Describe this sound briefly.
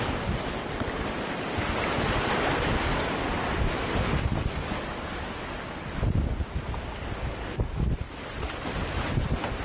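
Whitewater rushing and churning around a kayak as it runs a river rapid, with wind buffeting the microphone.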